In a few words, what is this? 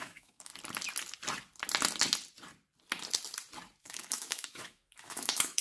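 slime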